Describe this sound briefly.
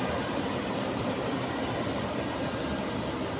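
Claas Tucano 560 combine harvester running at work, cutting and threshing, a dense steady machine rush with a low engine hum that eases off a little as it moves away.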